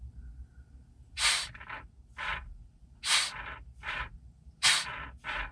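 Short spurts of air hissing out of the truck's air valve exhaust, about seven in a row roughly a second apart, starting about one and a half seconds in. The valve is leaking hydraulic oil from a port that should only exhaust air.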